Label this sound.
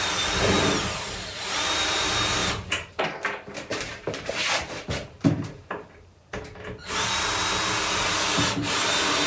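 cordless drill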